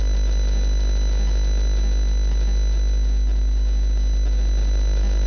Soundscapes > Urban
Minami Urawa Station Bike Parking | Electromagnetic Listening
Electromagnetic listening! Captured in a bike parking area near Minami Urawa Station in Saitama City, Japan. Lots of wireless security cameras in the area. Captured with a Zoom H6 Essential recorder and a modified XLR cable as an antenna.